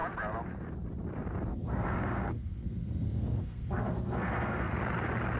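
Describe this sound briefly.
Saturn V rocket's first-stage engines at the Apollo 11 liftoff: a loud, steady rumble heard through a narrow, radio-like archival broadcast recording.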